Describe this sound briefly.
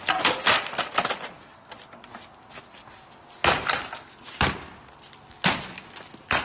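Wooden lattice-topped fence panels being smashed down.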